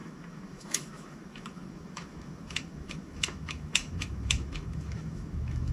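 Light, sharp clicks and ticks of small metal parts and tools being handled in an open airsoft gearbox as it is put back together, irregular and faint, with a low rumble coming in over the last two seconds.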